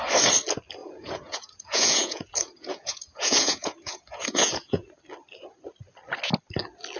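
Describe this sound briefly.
Close-up eating sounds.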